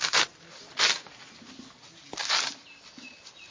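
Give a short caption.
Cleaver chopping a bunch of water spinach (kalmi shak) on a wooden block.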